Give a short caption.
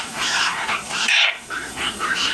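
Male Eclectus parrot chattering close to the microphone: a continuous run of short, rapid squeaky calls.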